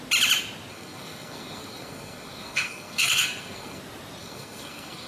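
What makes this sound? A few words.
grackle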